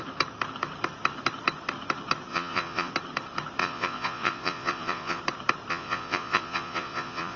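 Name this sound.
Stirling engine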